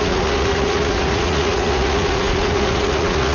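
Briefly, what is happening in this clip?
NASCAR-style stock car's V8 engine running flat out at a steady, unchanging pitch, heard from inside the cockpit. Very loud, with a constant rush of wind and road noise.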